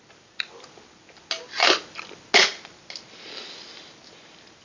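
Hard candy-shell speckled egg, a jawbreaker-like sweet, being bitten and crunched close to the microphone. There are several sharp cracks, the loudest about two and a half seconds in.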